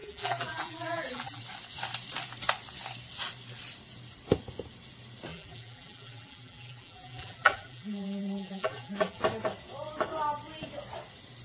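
Diced chicken breast sizzling in a non-stick frying pan, with the clicks of a pepper grinder near the start and then a silicone spatula scraping and stirring the pieces.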